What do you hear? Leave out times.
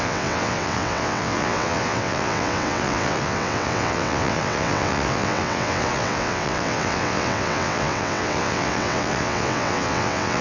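The Arno in high spring flow pouring over the Pescaia di Santa Rosa, a low sloping river weir: a loud, steady, unbroken rush of falling water.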